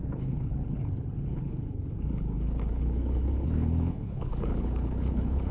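Motorcycle engine running under way on a rough dirt road, with scattered knocks and rattles from the bumpy surface. Near the middle the engine holds one steady note for about a second, then drops.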